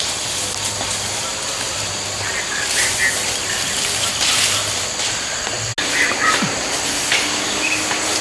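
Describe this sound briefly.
Rainforest ambience.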